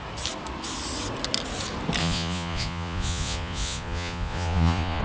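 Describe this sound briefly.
Aerosol spray-paint can with a New York fat cap spraying in a quick series of short hissing bursts as a tag is written.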